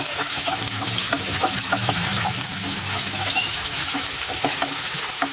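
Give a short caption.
Sliced onions frying in hot oil in a nonstick pan with whole spices: a steady sizzle. A spatula stirs them, making frequent light scrapes and taps against the pan.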